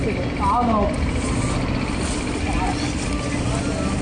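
Steady low outdoor rumble, with a man shouting a short phrase about a second in and faint speech near the end.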